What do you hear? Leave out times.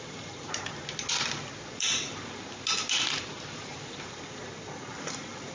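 Crank of an EOS mechanical calculator, an oscillating tooth-segment machine, being turned by hand. Its mechanism gives sharp mechanical clicks and clacks.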